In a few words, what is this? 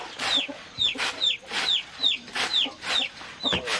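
chicken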